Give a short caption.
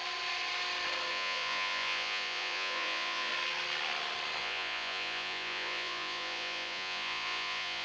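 HK500GT electric RC helicopter, its motor and rotors whining steadily in a hover at a head speed of about 2630 rpm.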